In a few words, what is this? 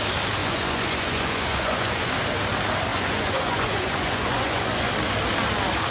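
fountain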